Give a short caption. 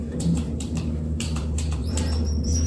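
Edible-nest swiftlets inside their nesting house: a constant stream of sharp clicks and wing flutters, with several bursts of high, thin twittering chirps.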